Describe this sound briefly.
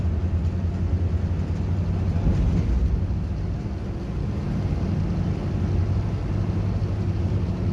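Bus diesel engine running at cruising speed, heard from inside the cabin: a steady low drone with road and tyre noise.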